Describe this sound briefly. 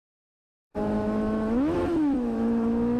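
Kawasaki Z900 inline-four engine pulling hard under acceleration.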